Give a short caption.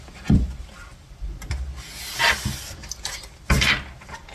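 Oracle cards handled on a wooden tabletop: soft rubbing and sliding of card stock, scattered light clicks, and three sharper taps as a deck is set down and knocked square.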